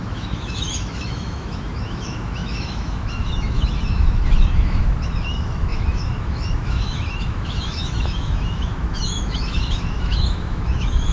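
Many small birds chirping and twittering continuously, over a low steady rumble.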